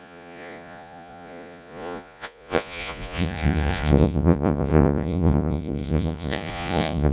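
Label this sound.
scooter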